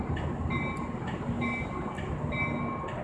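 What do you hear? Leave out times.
Amtrak passenger train pulling slowly into a station.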